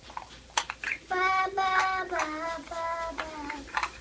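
A young child singing softly to herself, a short tune with several held notes, with a couple of small clicks in between.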